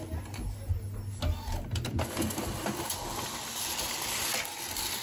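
Epson ET-16600 EcoTank printer running its print-head cleaning cycle: a low motor hum for a few seconds, with clicks and knocks from the mechanism.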